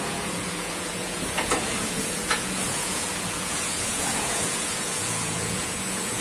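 CNC lathe working a long piston rod: three sharp mechanical clicks about one and a half seconds in as the tool turret moves into position, then the spindle turning and the coolant spray giving a steady hiss while the tool makes a light facing cut.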